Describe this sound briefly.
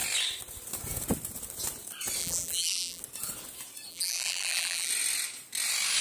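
Caged parakeets chattering.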